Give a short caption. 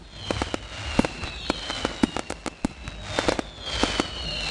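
Fireworks finale: a dense, continuous barrage of aerial shell bangs and crackling.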